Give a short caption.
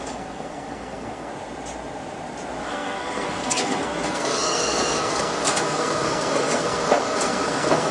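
RISO 9050 production printer running a duplex print job: paper feed and transport clatter with rapid clicks over a steady whine.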